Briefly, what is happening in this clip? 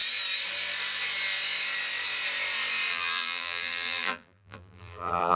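DeWalt circular saw running and cutting shallow kerfs along a strip of treated lumber to form a lap joint.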